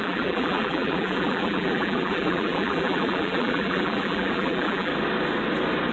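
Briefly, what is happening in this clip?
Riding lawn mower engine running steadily while under way, heard from its own seat: a loud, even drone that holds the same pace throughout.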